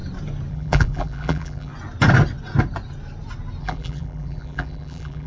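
A metal step ladder knocking and clicking under a person's feet as she steps down a rung and squats: a few sharp knocks, the loudest a short clatter about two seconds in, with lighter clicks after.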